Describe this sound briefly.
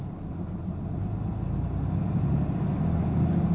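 Diesel engine of a Hino city bus (LKG-KV234N3, 6-speed manual) running under load as the bus accelerates. The engine note climbs and grows louder.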